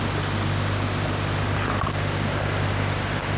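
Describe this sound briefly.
Steady rush of water spilling down a small stepped concrete weir cascade.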